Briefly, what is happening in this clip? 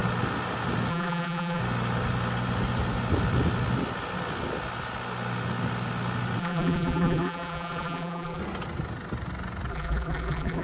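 2010 Holden Colorado's 3.0-litre four-cylinder turbo-diesel engine idling just after start-up.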